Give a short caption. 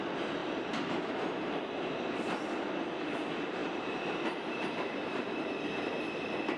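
R142 subway train pulling into the station, rolling over the rails with a steady rumble and scattered clacks.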